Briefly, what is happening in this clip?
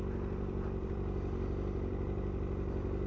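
A 2023 Kawasaki ZX-6R's inline-four engine idling steadily.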